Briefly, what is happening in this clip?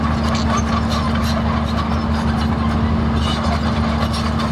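Komatsu D31A crawler bulldozer's diesel engine running steadily as it pushes soil, a constant low hum with light rattling now and then.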